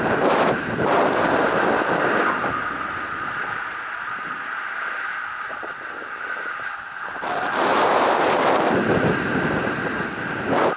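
Airflow of a paraglider in flight rushing over the microphone: loud at first, easing off in the middle, gusting up again about seven and a half seconds in, with one short gust near the end.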